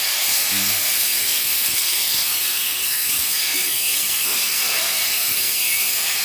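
Exhaust welding in progress: a steady, unbroken hiss with no pauses.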